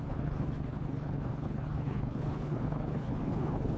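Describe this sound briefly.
Royal Enfield Bullet 500's single-cylinder engine running at a steady pace while riding, with a constant low hum under wind and road noise.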